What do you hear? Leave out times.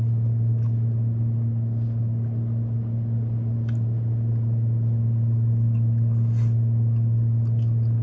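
Steady low hum of a window air conditioner running, with faint clicks of chewing over it.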